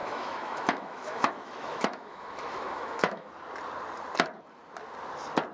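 A series of sharp knocks, about one every second at uneven spacing, over a steady background hubbub.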